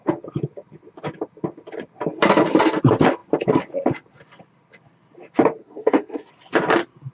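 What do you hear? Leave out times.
Desk items being handled while a steel ruler is fetched and laid on a sheet of paper.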